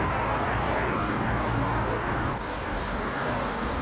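Steady outdoor town background noise around a railway station, mostly a low rumble, easing slightly about two and a half seconds in.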